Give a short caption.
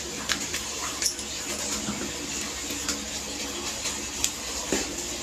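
Small sharp plastic clicks and handling noises as the clip fan's inline cord switch housing is handled and pried open to check for a bad contact inside, over a steady low hum.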